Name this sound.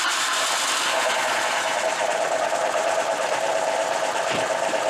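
car engine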